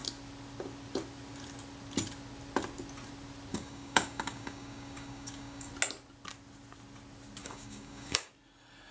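Small screwdriver doing up the screws on the metal side cover of a Rolleiflex Automat TLR: scattered, irregular small metal clicks and ticks. There is one sharper click near the end.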